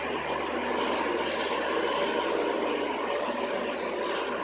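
Diesel locomotive engine running with a steady drone, heard across a railway station.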